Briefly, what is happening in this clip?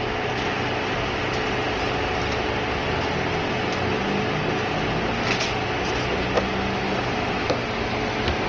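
A steady hiss with a constant faint tone, with a few small clicks and taps as fingers push a graphic LCD module onto a breadboard.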